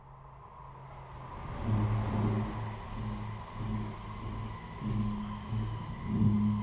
Un étroit tunnel voûté qui sert de passage piéton sous la voie ferrée, recherche de la résonance en chantant, passage d'un train.
Auvergne-Rhône-Alpes, France métropolitaine, France, 27 August 2022